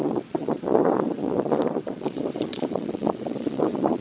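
Wind buffeting the microphone in uneven gusts, with a few faint high clicks past the middle.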